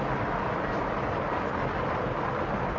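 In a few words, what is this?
noise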